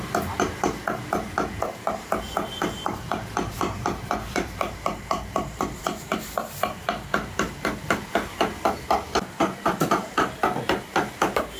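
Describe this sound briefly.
Heavy butcher's cleaver chopping mutton into keema on a wooden log chopping block.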